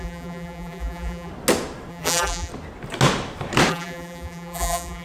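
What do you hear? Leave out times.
Twin-tub portable washing machine: four sharp plastic knocks as the spin-tub cover and lid are shut.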